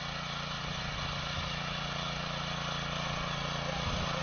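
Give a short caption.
Small engine of a walk-behind mini power tiller running steadily while its rotary tines work dry soil, growing gradually louder as the machine comes closer.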